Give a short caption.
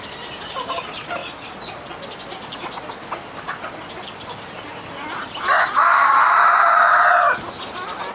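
Chickens clucking in a coop.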